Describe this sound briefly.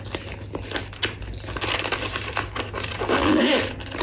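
Hardshell pencil cases being handled: a zipper being drawn and the cases scraping, rasping and clicking in irregular bursts.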